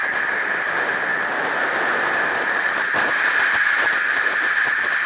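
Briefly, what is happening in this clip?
Mountain bike descending fast over dirt and gravel: wind rushing over the bike-mounted camera's microphone and tyres rolling on the loose surface, with a steady high-pitched buzz throughout.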